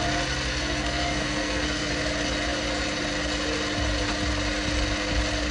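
Sieg C2 mini lathe running, its spindle turning a four-jaw chuck: a steady motor hum with a constant tone. A low rumble grows louder about three and a half seconds in.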